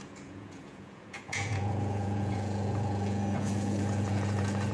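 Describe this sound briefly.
Sewing machine stitching free-motion embroidery.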